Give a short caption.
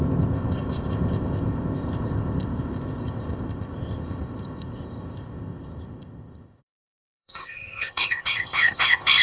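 Birds chirping and twittering over a steady background hiss, slowly fading out.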